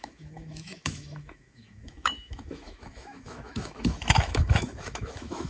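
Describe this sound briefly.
A knife cutting a cake in a metal baking pan.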